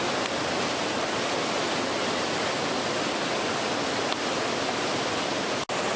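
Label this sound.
river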